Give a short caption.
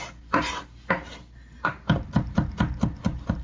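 Kitchen knife mincing garlic cloves on a cutting board: quick repeated chops.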